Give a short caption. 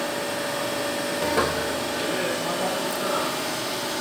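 Hydraulic press's pump motor running with a steady hum.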